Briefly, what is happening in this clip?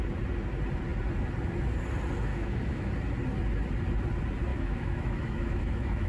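Car driving at highway speed, heard from inside the cabin: steady low tyre and engine rumble.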